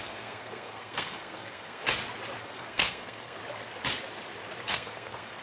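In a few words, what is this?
knocking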